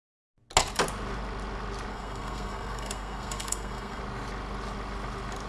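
Silence for about a second, then two or three sharp clicks as steady room tone with a low electrical hum comes in, followed by a few scattered faint clicks.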